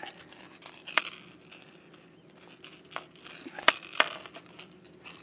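Small splashes and water slapping at a boat's side as a striped bass is held in the water by the jaw, with several sharp ticks, the loudest about three and a half seconds in.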